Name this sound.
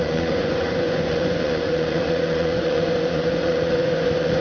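crop sprayer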